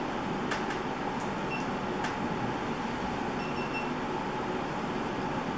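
Steady background noise like a fan or air conditioning, with a few faint clicks and faint short high tones about one and a half and three and a half seconds in.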